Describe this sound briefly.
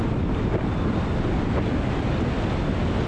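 Steady wind buffeting a hood-mounted GoPro microphone on a Ford Bronco driving a dirt trail, a dense low rumble that covers the sound of the truck itself.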